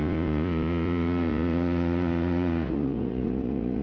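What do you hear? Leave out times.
Bored-up Yamaha X-Ride scooter engine running through a Tekamoto Trioval aftermarket silencer under way.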